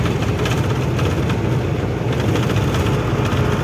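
Loaded truck's engine running steadily on the move, a continuous low drone with road noise.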